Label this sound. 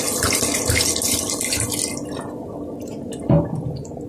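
water pouring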